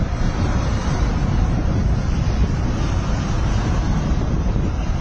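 Strong wind buffeting a phone's microphone: a loud, steady rushing noise, heaviest in the low end.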